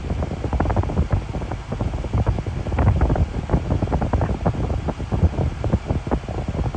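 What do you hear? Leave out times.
Wind buffeting the microphone: a continuous low rumble with irregular gusty peaks.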